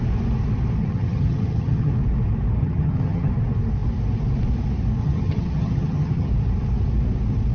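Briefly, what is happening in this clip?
Nissan Fairlady Z (Z34) 3.7-litre V6 pulling steadily, heard from inside the cabin over a heavy, constant rumble of tyres and road.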